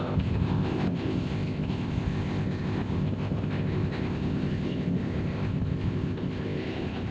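Wind buffeting the microphone over a steady stream of motorcycles and cars passing on the bridge roadway.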